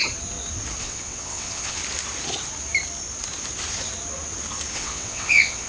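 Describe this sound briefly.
Forest ambience: a steady high-pitched insect drone.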